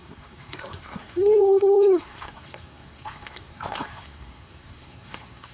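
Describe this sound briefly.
A hooked fish splashing at the water's surface close to the bank, heard as short irregular splashes.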